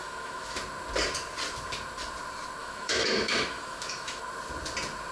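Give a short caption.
Light knocks and clatters of kitchen things being handled and set down.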